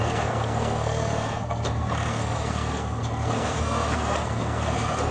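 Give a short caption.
Wood chipper's engine running steadily under load with a strong low hum, while evergreen branches are fed in and chipped with an irregular crackling.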